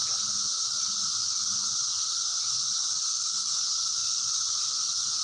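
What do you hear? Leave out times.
A steady high-pitched hiss that holds unchanged throughout.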